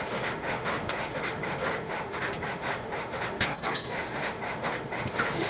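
Scratchy rustling and rubbing of a 25-pair telephone cable's plastic jacket being worked up over its wires, with a couple of short high squeaks about four seconds in.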